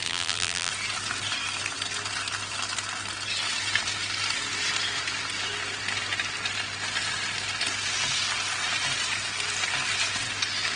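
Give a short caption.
Custard-soaked brioche French toast sizzling steadily in butter and oil in a nonstick pan. A silicone spatula scrapes and clicks in the pan as the slices are turned over.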